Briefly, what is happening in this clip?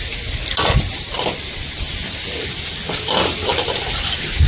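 Light knife and cutting-board handling: scattered sharp clicks and knocks over a steel tray.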